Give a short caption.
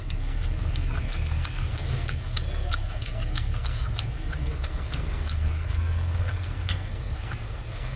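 A puppy lapping milk from a bowl.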